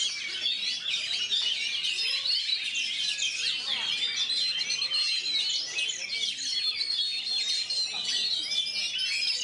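Oriental magpie-robins singing together, a dense mass of overlapping chirps, trills and whistles, with one long high whistle held through the middle.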